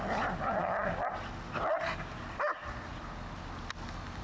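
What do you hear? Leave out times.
Airedale Terrier and yellow Labrador play-fighting.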